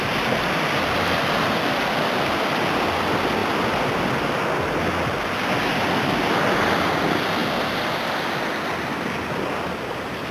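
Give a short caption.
Small Black Sea waves breaking and washing up a sandy beach.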